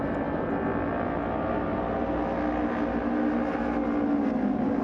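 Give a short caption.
Japanese auto-race motorcycles, 600cc parallel-twin racing engines, running at speed together around the oval.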